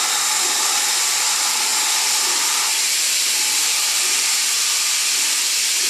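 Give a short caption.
Coolant spraying and hissing inside a Brother Speedio M300X3 5-axis machining center while it machines a part.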